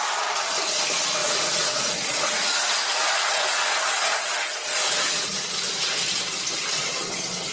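Hot water running from a faucet into a plastic tub of .223 brass cartridge cases, the cases clinking and rattling against each other as they are swirled to rinse out the soap. The tub is tipped to drain after about five seconds.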